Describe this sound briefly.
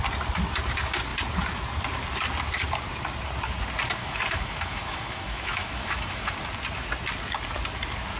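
Model train rolling slowly along the track.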